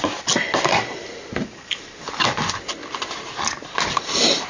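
A burger being cut and pulled apart by hand in a cardboard takeout box: scattered small clicks, scrapes and crinkles, with a brief rustle near the end.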